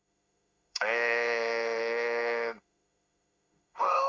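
A man's drawn-out "errr" of hesitation, held at one steady pitch for nearly two seconds, starting about a second in.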